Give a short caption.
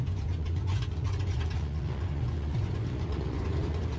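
Stock car race engine running hard.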